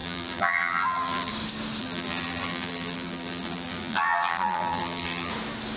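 A dog giving two high yelping barks during play, each sliding down in pitch, about three and a half seconds apart, over a steady low hum.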